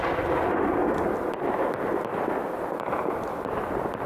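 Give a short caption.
Aerial fireworks shells going off in a string of sharp bangs over a rolling, echoing rumble.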